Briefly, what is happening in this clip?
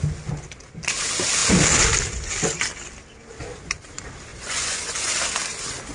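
Leaves and twigs rustling as branches are handled, with a few sharp snips of hand pruning shears cutting twigs.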